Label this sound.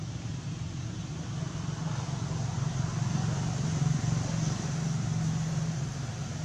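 vehicle engine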